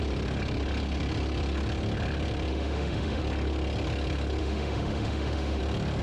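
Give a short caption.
A small racing outrigger boat's engine running steadily at speed, loud and unbroken, with no change in pitch.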